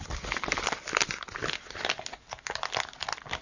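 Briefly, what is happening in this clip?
Clear plastic packaging crinkling as it is handled, dense irregular crackles throughout.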